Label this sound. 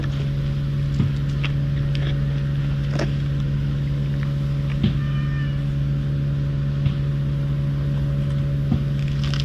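cat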